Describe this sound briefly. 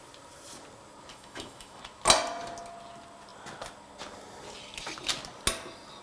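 Knocks and clatter of objects being picked up and moved.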